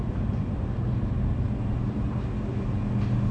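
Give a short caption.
Steady low mechanical hum of convenience-store refrigerated coolers and air conditioning, with a few faint clicks.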